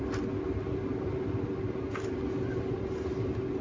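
A steady low background hum with two faint, short taps about two seconds apart, from a clear acrylic stamp block being handled and pressed onto a paper journal page.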